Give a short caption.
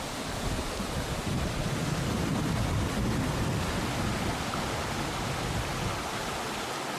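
Heavy typhoon rain hissing steadily.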